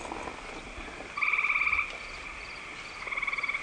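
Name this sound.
frog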